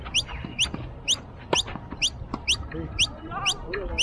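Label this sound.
bird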